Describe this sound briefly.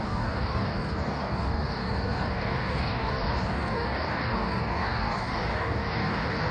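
Steady outdoor background noise: an even low rumble and hiss with a faint steady hum in it, and scattered faint high ticks.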